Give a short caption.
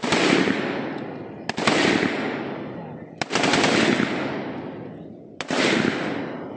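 INSAS 5.56 mm rifles fired in single shots along a firing line.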